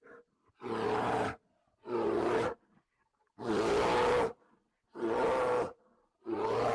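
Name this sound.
bear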